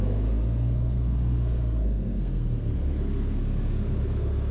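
Belarus MTZ 892 tractor's four-cylinder diesel engine pulling away in third gear, low range, heard from inside the cab, the gear having gone in without grinding. The engine note dips briefly and shifts about two seconds in.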